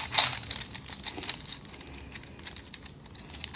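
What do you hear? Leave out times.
Plastic clicking and clacking of a TimeMachine puzzle cube, a 2x2 with numbered dials, as its layers are turned by hand: irregular runs of quick turns broken by short pauses.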